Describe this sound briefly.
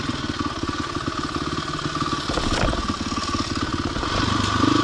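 2007 Honda CRF450R's single-cylinder four-stroke engine being ridden hard on a dirt trail, its pitch rising and falling with the throttle, with wind rush over the helmet camera.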